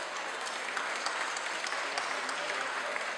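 Audience applauding, a steady clatter of many hands clapping.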